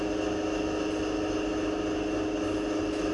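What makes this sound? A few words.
machine hum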